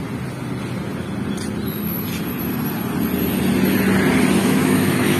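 City road traffic: cars and motorbikes running past, their engine noise steady at first and then swelling louder about halfway through as vehicles come by.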